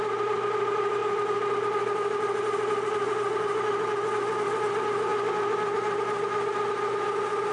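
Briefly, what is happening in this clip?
Metal lathe running while a two-inch drill bit bores into a solid aluminium bar: a steady pitched machine hum with cutting noise.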